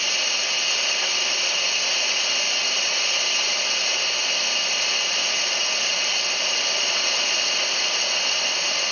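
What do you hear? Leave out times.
Steady industrial machinery noise at a chip-dumper yard: a loud, unbroken hiss with several steady high whining tones.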